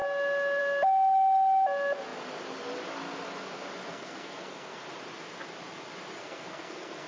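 Railway level-crossing warning alarm sounding a loud alternating high-low two-tone, which cuts off about one and a half seconds in. After it comes the steady noise of motorcycles and cars passing over the crossing.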